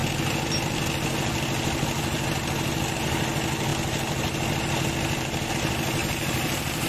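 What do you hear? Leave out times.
Sawmill band saw running with a steady machine hum while its blade cuts a log into slabs.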